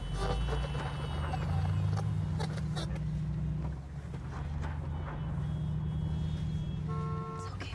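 Car engine running steadily while driving, heard from inside the cabin as a low, even hum. A short steady tone sounds near the end.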